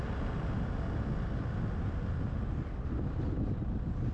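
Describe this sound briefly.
Steady rumble of a car driving along a paved road, mostly tyre and wind noise.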